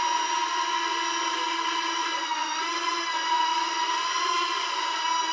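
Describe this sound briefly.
Small toy quadcopter drone hovering, its motors and propellers giving a steady high whine made of several tones.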